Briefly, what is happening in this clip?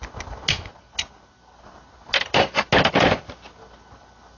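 Grafting pruner fitted with a U-shaped blade cutting through a green branch.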